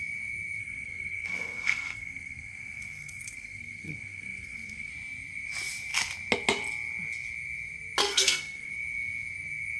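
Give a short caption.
A steady high-pitched insect trill, unbroken throughout.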